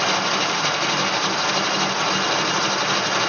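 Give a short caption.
Bobcat M611 skid-steer transmission and drive chains, turned by an electric motor, running steadily in forward with a steady mechanical hum.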